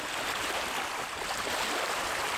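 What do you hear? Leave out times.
Small lake waves lapping and washing on a sandy shore, a steady rushing wash that swells and eases.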